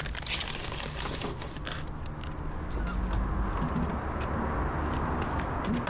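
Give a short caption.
A few sharp clicks and knocks as tape is packed into a small fire-engine equipment compartment and its door is swung shut, over a steady low rumble.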